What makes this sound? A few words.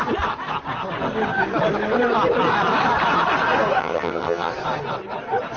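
crowd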